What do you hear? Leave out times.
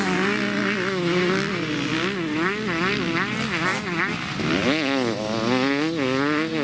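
KTM SX two-stroke motocross bike engine revving hard as it is ridden.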